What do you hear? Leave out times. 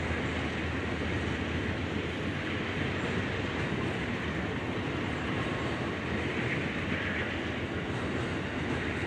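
Amtrak bi-level passenger cars rolling past at speed, the wheels clicking over the rail joints with a steady rumble.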